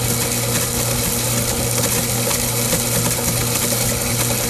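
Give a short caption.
INNOMAG TB-Mag magnetic-drive centrifugal pump and its electric motor running steadily, a constant hum over a rushing hiss as it circulates water laden with small plastic beads.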